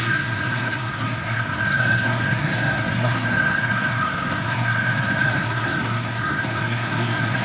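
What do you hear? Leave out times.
Chevrolet small-block V8 with a thumper cam and dual exhaust, idling steadily.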